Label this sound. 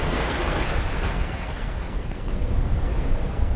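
surf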